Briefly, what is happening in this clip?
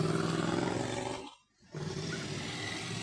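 Motorcycles riding past one after another, engines running.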